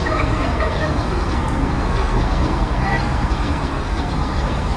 The palace of students, Dnipro, Ukraine - The palace of students - Outdoors [Dnipro]